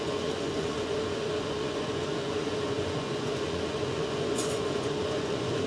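Steady background hum and hiss with a constant high-pitched tone; a brief faint click about four seconds in.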